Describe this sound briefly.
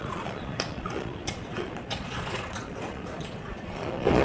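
Close-up chewing of a mouthful of crunchy fried dal snack: a scatter of small crisp crackles.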